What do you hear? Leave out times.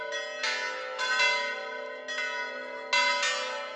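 The four bells of a church tower ringing a full peal.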